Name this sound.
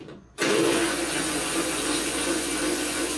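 electric ratchet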